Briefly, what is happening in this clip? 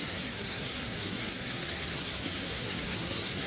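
Steady, even rush of pool water sloshing around a camera held at the water's surface, with a brief dropout a moment in.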